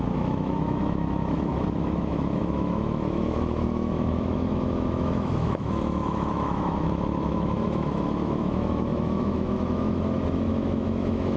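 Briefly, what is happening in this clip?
Go-kart engine heard from the driver's seat, running hard at full throttle, its pitch falling as it slows for corners and climbing again on the straights, several times over.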